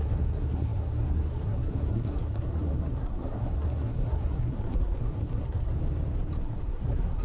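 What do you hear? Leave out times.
Semi truck's diesel engine and road noise heard from inside the cab at highway speed, pulling a loaded trailer: a loud, steady low drone.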